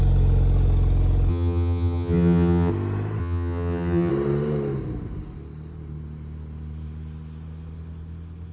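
RUF R Turbo's twin-turbo flat-six idling steadily close to the exhaust; about two seconds in it pulls away, the engine note rising as it accelerates, then fading as the car drives off.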